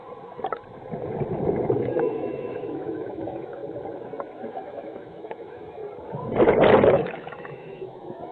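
Scuba diver breathing underwater through a regulator: a low, steady bubbling, with a loud rush of exhaled bubbles about six and a half seconds in and a few faint clicks.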